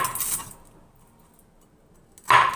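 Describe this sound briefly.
Garlic cloves being peeled by hand at a kitchen counter: faint rustling and ticks of papery skin, broken by about five sharp knocks and clinks of cloves and peel against a plate and cutting board.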